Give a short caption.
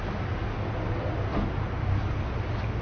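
Steady low rumble of motor traffic in the street.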